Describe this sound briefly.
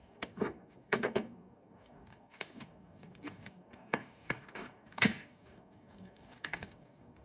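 Metal bread-machine loaf pan being handled: its wire handle clicking and the pan knocking and scraping as it is lifted out of the machine, set on a wooden cutting board and turned over to release the loaf.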